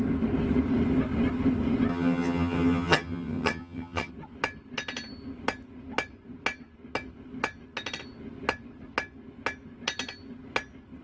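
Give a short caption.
Hand hammer forging a red-hot steel rod on an anvil.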